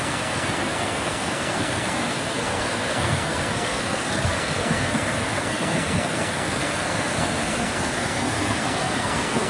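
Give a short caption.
Mountain stream rushing steadily as it tumbles over rocks in small cascades.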